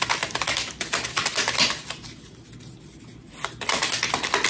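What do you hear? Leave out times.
Tarot cards being shuffled by hand.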